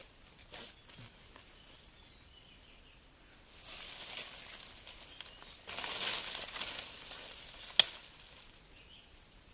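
Leaves and branches rustling as a shrub's branches are handled, in two swells a few seconds apart, with a single sharp snap or click near the end.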